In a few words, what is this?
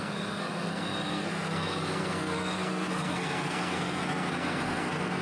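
truck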